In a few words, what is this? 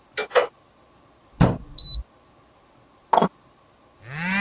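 electric grinder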